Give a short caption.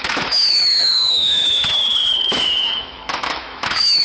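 Fireworks display: steady bangs and crackling.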